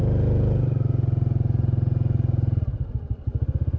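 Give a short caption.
Honda underbone motorcycle's small single-cylinder engine running as the bike is ridden slowly.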